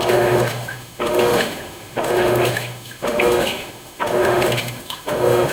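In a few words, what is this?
washing machine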